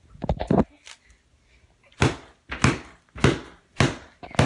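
Homemade duct-tape club (PVC pipe with a taped ball head) beating a pillow: a quick flurry of hits near the start, then five hard, separate blows about every 0.6 s.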